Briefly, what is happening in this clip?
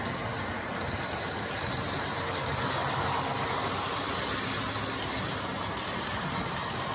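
HO scale model trains running.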